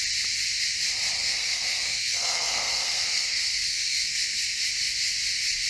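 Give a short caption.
Cicadas calling in a steady, high-pitched chorus with a fast, even buzz.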